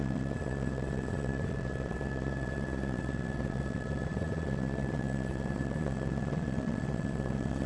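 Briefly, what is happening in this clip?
Helicopter in flight heard from inside the cabin.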